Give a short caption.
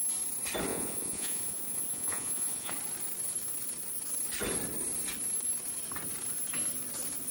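AQ-700 non-woven dust bag making machine running.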